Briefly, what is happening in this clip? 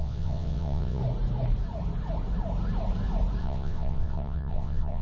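Emergency vehicle siren in a fast yelp.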